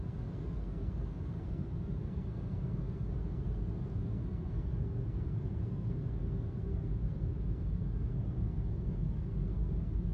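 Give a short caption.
Steady low rumble of a car heard from inside its cabin, unchanging throughout.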